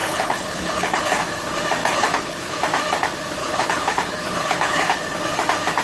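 Sydney Trains Waratah double-deck electric train passing through at speed: a steady rumble with rhythmic clickety-clack from the wheels over the rail joints, a group of clacks a bit under a second apart, one for each carriage going by. It fades as the last carriages pass near the end.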